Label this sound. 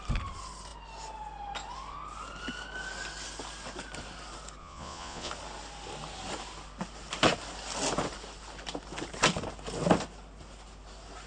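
siren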